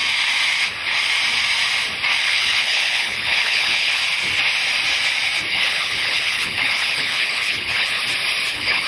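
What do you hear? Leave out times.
Canadian Pacific 2816, a 4-6-4 Hudson steam locomotive, starting away with steam blasting from its cylinders.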